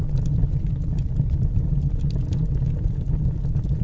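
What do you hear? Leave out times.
Pellet burner flame burning with a steady low rumble and scattered faint crackles.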